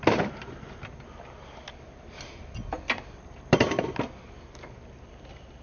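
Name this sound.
scooter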